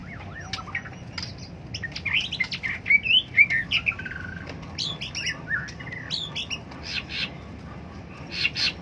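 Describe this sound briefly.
Several caged white-rumped shamas (murai batu) singing: many short whistled phrases, chirps and trills from more than one bird, sometimes overlapping, with sharp clicks mixed in.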